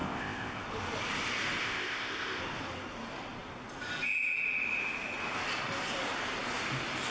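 Rink noise with voices from the stands, and about halfway through a referee's whistle giving one short, steady blast.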